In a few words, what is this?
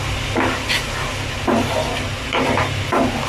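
spatula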